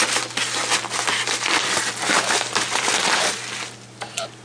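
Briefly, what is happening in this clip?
Yellow padded paper mailer being torn open by hand.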